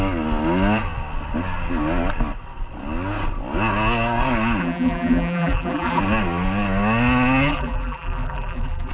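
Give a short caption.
KTM 150 two-stroke dirt bike engine revving up and down over and over as it is ridden, its pitch rising and falling with each throttle change.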